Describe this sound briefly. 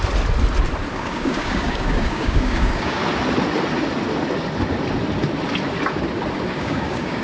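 Sea waves washing against rocks.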